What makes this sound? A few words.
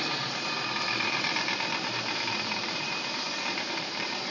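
planetary mixer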